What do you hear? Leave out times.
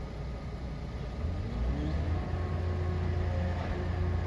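Grapple-crane garbage truck's engine idling.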